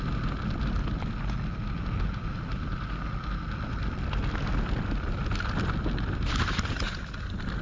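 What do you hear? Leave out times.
Wind rushing over a camera microphone while riding a mountain bike, with rattle from the bike and a steady high-pitched tone underneath.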